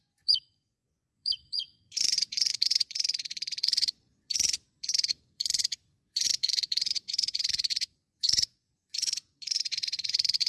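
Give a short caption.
A Javan tesia calling.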